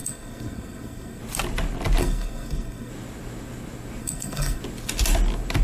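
Computer keyboard typing, with keystroke clicks coming in three short bursts.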